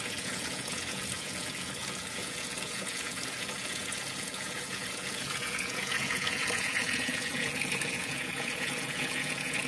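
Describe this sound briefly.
A stream of water pouring into a plastic tub of standing water, splashing and churning up bubbles.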